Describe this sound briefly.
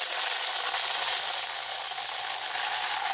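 Plastic airsoft BBs pouring from a plastic jar through a paper-cup funnel into a fabric pouch: a dense, steady rattle of thousands of small pellets.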